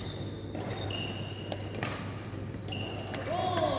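Echoing sports-hall sound: several short, high squeaks of shoe soles on the wooden court and a few sharp knocks, with voices near the end, over a steady low hum.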